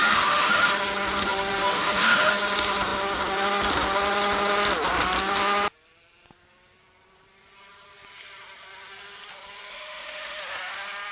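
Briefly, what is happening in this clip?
Motor and gearing of a garden-scale model train running at speed, a steady whine with several pitched tones that shift slightly as it goes.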